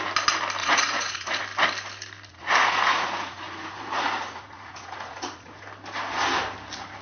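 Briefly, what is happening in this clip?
Cat eating from a plastic food bowl.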